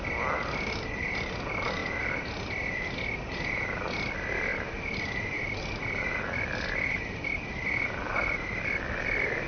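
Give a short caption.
Pond chorus of crickets and frogs. Crickets chirp steadily in an even, rapid pulse.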